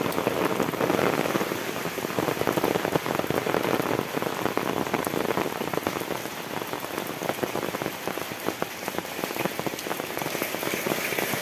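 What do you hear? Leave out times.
Heavy tropical rain falling: a dense, steady hiss of rain with many close, sharp drop impacts.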